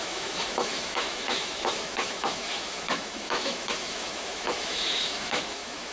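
Chalk tapping on a blackboard while characters and a box are written: about a dozen sharp clicks, irregularly spaced, over a few seconds.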